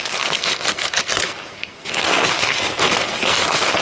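Woven plastic sack of compost rustling and crackling as it is untied and pulled open: a run of sharp crinkles, a brief lull about one and a half seconds in, then a denser, louder rustle.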